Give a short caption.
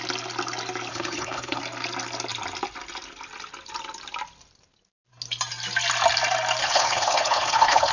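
Steady running-water sound like a tap running, with a resonance that slowly sinks in pitch.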